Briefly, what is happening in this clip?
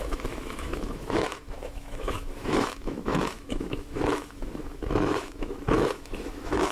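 Crushed ice dusted with matcha powder being bitten and chewed close to the microphone.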